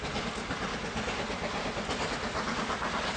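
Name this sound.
steam train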